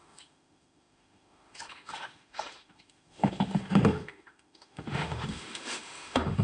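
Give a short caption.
Water poured from a jug into a Humvee's radiator in several separate pours.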